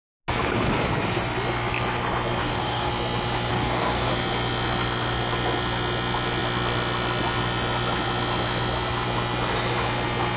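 Steady electric hum of the aquarium's pump motor over a faint wash of moving water, after a brief dropout at the very start.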